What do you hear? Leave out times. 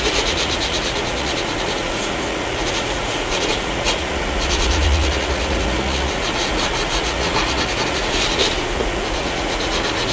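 Graphite pencil scratching on drawing paper in quick repeated hatching strokes, shading in the dark areas of a sketch.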